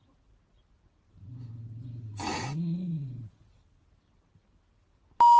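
A low, drawn-out wordless vocal sound lasting about two seconds, rising and then falling in pitch, with a brief hiss in the middle. Near the end comes a short, very loud, steady one-pitch beep.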